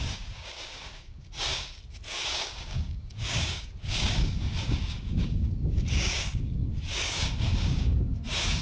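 Grain being shaken and tossed in a flat winnowing basket: a rhythmic swishing rush about once a second, over a low rumble.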